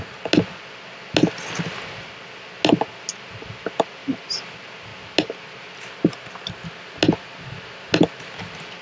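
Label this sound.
computer mouse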